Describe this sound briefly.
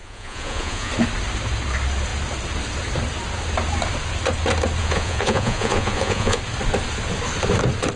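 Steady hiss and low rumble of handling noise on a hand-held camera microphone, broken by a few sharp clicks and knocks.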